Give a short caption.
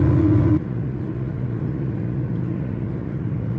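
Fiat 160-90 Turbo DT tractor's six-cylinder turbo diesel running steadily while pulling a plough, its engine note holding one pitch.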